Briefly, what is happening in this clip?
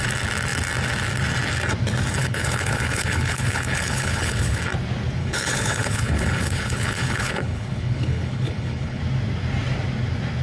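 Stick-welding arc of a Lincoln Excalibur 7018 1/8-inch electrode crackling and sizzling steadily while an overhead fillet weld is run on a steel stiffener plate.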